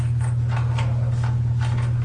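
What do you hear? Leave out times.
Light metallic clicks and ticks as the chrome nut of a metal shower hose is handled and threaded by hand onto a handheld shower head, over a steady low hum.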